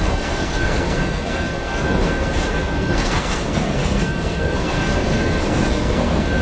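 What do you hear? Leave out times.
Freight train of covered hopper cars rolling past, the wheels clacking over the rail joints, with a steady high-pitched whine over the rumble.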